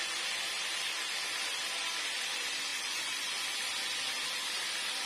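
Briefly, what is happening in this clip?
Band sawmill blade sawing lengthwise through a bayur (wadang) log: a steady hiss of cutting over the running machine, unbroken throughout.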